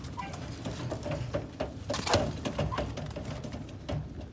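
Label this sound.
pigeon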